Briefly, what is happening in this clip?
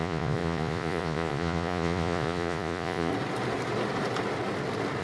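Steady rain with thunder.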